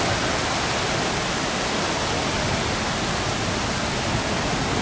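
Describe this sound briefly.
Heavy cloudburst rain, a steady hiss of rainfall throughout.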